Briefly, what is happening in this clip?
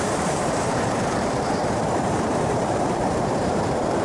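Steady, unbroken drone of an ultralight flying boat's engine and propeller in flight, mixed with rushing air.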